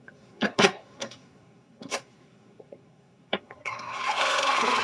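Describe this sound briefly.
Juki industrial sewing machine stitching a fabric scrunchie: a few sharp clicks and knocks.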